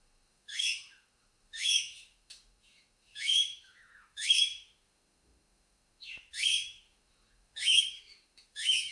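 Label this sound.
cockatiel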